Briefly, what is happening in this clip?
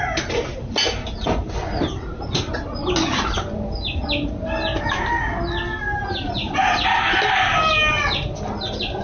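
Chickens clucking.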